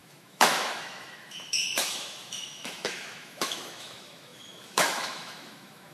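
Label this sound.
badminton racket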